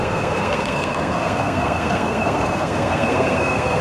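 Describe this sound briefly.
River water rushing over rock ledges and small cascades: a steady, even rush.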